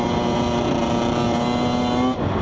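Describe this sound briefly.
Yamaha YZ80's single-cylinder two-stroke engine under way, the revs climbing and falling again and again as it pulls through the gears.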